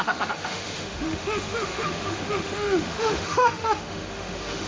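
People laughing hard, a string of short rising-and-falling laughs, over steady wind and sea noise.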